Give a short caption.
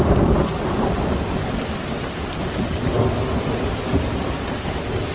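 Two long rolls of thunder over steady rain.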